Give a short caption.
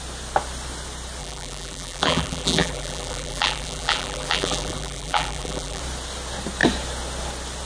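Light, scattered clicks and taps from art supplies being handled, plastic paint tubes and a plastic mixing palette knocked against things, over quiet room tone.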